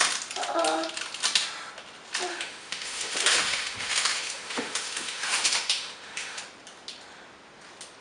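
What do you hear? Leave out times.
Plastic candy wrappers crinkling and crackling in irregular bursts as a toddler handles them.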